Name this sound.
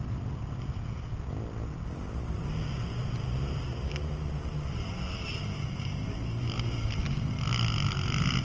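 motorcycle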